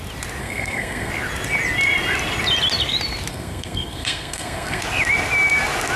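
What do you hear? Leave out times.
Woodland birds chirping and warbling, with sharp pops and crackles from a small wood campfire scattered through it.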